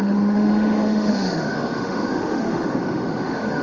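City street traffic noise: a steady rush of passing vehicles, with a low engine tone that drops slightly in pitch about one and a half seconds in.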